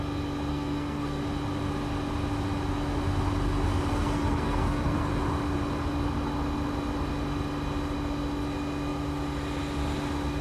the city, the country & me: march 17, 2009